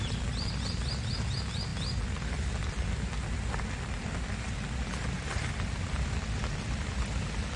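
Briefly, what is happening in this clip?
Steady rain falling on garden foliage, with a low rumble underneath.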